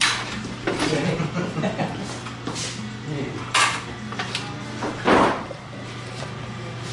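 Leather boot-shaft pieces being handled on a sewing-machine table: rustling, light knocks and clicks, and one louder thump about five seconds in, over a steady low hum.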